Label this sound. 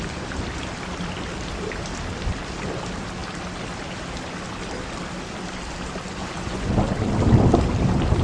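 rainstorm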